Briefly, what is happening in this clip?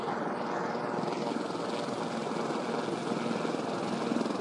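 DJI Mavic Pro quadcopter's propellers humming steadily over the constant rush of a waterfall.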